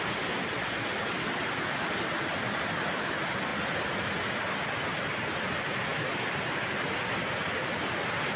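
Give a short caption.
Mountain stream cascading over rocks.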